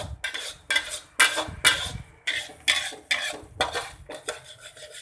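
Metal spoon scraping and stirring spice paste around a frying pan in quick, repeated strokes, about two a second, as the paste is sautéed until fragrant.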